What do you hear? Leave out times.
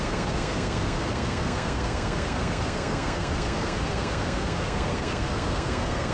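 Steady, even rushing noise that does not change.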